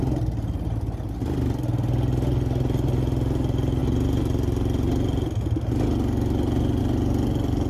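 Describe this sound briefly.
Quad bike engine running under way.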